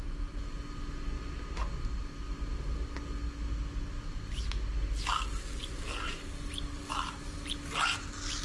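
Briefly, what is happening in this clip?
Masking tape being peeled off the painted edges of a cast-iron cylinder head.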